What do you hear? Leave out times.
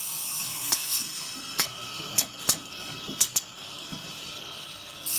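Automatic copper tube cutting machine running its cycle: a steady motor hum with repeated sharp clicks and knocks from the feed and clamping mechanism.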